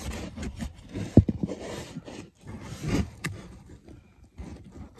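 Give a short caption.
Hands rustling and scraping as they work a wiring plug into place up behind the interior panels.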